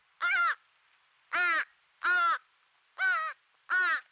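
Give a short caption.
A fledgling American crow's begging calls.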